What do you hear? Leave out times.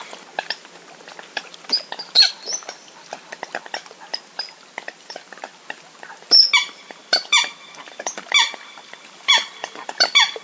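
Eurasian coots calling with short, sharp, repeated notes.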